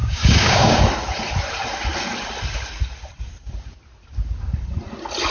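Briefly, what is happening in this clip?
Sea wash surging up a narrow sandy channel between granite boulders and draining back.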